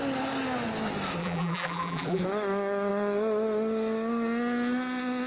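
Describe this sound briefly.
VW Golf GTI hillclimb race car's engine run hard near the limiter, its pitch rising through each gear, dropping at the shifts and sagging into the bends.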